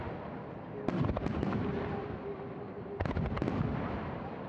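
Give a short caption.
Aerial firework shells bursting at very close range in a rapid finale barrage.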